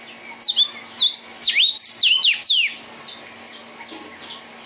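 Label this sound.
cardinal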